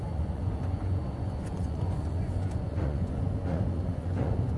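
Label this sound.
engine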